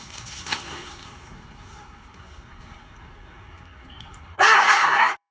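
Water poured from above splashing onto a person and the concrete rooftop, dying down after about a second and a half to a faint steady hiss. Near the end comes a short, loud, high-pitched cry lasting under a second, and then all sound cuts off.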